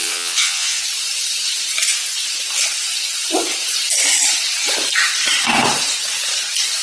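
Several gulps and swallows of water drunk from a stemmed glass, coming in the second half as separate short sounds, the strongest a little before six seconds in, over a steady hiss.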